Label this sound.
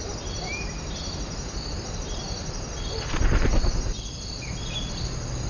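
insect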